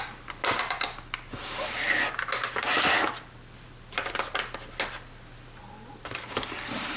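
Small tabletop storage drawer sliding open and shut, with clicks and taps as rolls of tape and ribbon inside are handled, the sharpest click about half a second in.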